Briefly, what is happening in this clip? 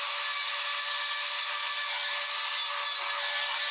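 Handheld electric rotary engraving tool running with a steady whine and hiss as its bit cuts lines into a stone slab.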